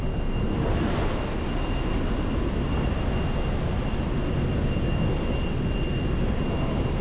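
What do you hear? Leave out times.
Jump plane's cabin in flight: steady engine and propeller drone mixed with rushing airflow.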